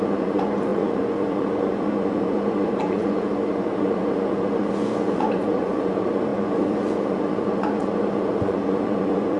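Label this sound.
faucet drip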